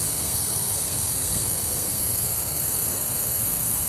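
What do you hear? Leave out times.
Steady hiss of compressed air from a gravity-feed airbrush spraying fine silver paint, running without a break over a low steady rumble.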